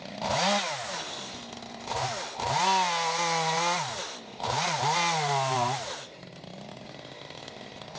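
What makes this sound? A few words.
chainsaw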